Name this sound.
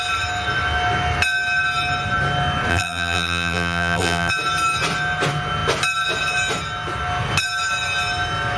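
locomotive bell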